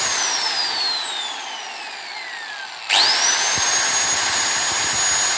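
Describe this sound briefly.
Ryu RSG 100-3 4-inch angle grinder (580 W, 11,000 rpm) running with no disc fitted.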